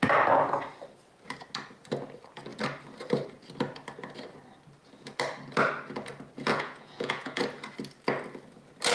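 Flathead screwdriver prying at the seam of an old Apple USB charger's plastic case: a string of irregular clicks, creaks and scrapes of plastic. There is a sharp crack just after the start and a louder one near the end, as the glued case gives way.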